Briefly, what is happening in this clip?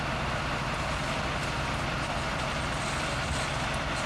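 Diesel engines of fire engines running steadily, a continuous low rumble.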